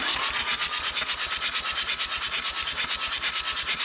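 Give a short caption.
Starter motor cranking the Nissan (Hanix) N300 mini excavator's Mitsubishi diesel with its glow plugs removed. The engine turns over quickly and evenly in a fast rhythm, with a steady whine from the starter. This is the hydrolocked engine being spun to blow water out of its cylinders through the open glow-plug holes. It starts a moment in.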